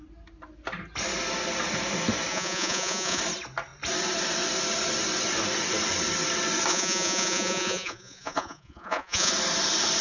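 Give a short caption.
Dyson V10 cordless stick vacuum running at the floor, sucking up dust, with a steady high whine from its motor that rises each time it starts.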